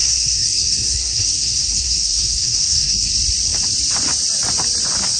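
Steady high-pitched drone of a cicada chorus, with a few footsteps on a dirt trail near the end.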